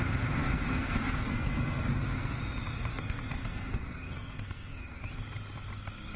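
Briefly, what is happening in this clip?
2009 Triumph Street Triple 675's inline-three engine through a full Arrow 3-1 exhaust, running hard under way.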